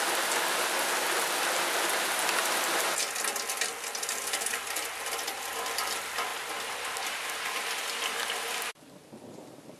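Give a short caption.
Heavy downpour splashing onto a muddy, puddled path.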